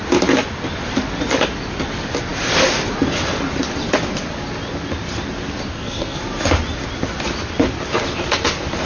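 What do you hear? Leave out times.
Scissors cutting through the packing tape on a cardboard box, with the cardboard flaps rustling and scraping as they are worked loose.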